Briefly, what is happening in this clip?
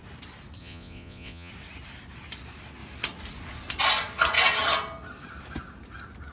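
Metal tongs clicking and scraping on a hot steel griddle top as an oiled paper towel is wiped over it while the cooktop is being seasoned.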